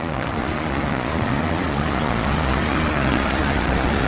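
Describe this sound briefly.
Steady road traffic noise from passing cars, growing gradually louder.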